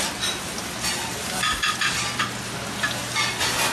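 Metal pans and utensils clinking a few times, with a cluster of sharp rings about one and a half seconds in and another near the end, over the steady low hum and clatter of a busy restaurant kitchen.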